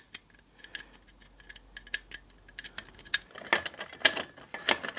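Small, sharp metallic clicks and clinks, irregularly spaced, as an exhaust header bracket and its fastener are lined up and started by hand. In the second half they come thicker, with a socket ratchet wrench clicking as it turns the fastener.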